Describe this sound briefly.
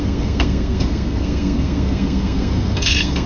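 Hitachi-built diesel locomotive under way, heard from the cab: a steady low engine drone with the rattle of the running train.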